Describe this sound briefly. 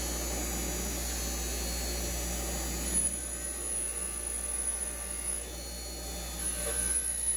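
Bench grinder motor spinning up and running steadily.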